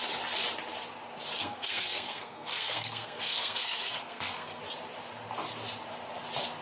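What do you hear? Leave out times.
Plastic packaging rustling and crinkling as a black plastic shipping pouch is pulled open and a bubble-wrapped package is drawn out of it, in irregular bursts.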